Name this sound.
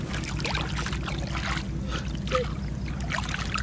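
water splashing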